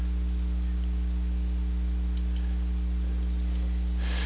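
Computer mouse clicking: a few faint clicks, then a sharper one near the end, over a steady low electrical hum.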